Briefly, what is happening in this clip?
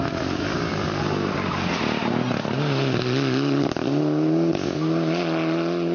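Mitsubishi Lancer Evo IX rally car's turbocharged four-cylinder engine accelerating hard, its revs climbing and dropping back again and again as it shifts up through the gears. Several passes follow one another with sudden cuts between them.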